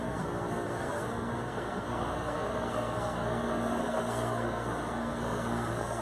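Steady running noise heard inside a moving electric commuter train car: wheels rolling on the rails with a low motor hum whose tones fade in and out.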